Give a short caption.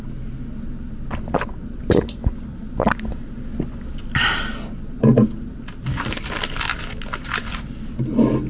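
A few sharp clicks and knocks as a drink can is lifted and set down on a table.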